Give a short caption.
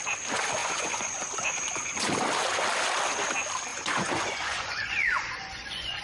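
Water splashing as macaques leap into a shallow river.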